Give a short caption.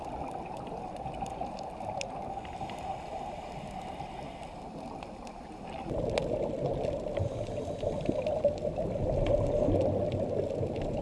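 Muffled underwater water noise, stepping abruptly louder and quieter a few times.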